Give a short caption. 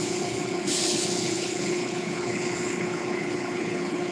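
Automatic tunnel car wash running.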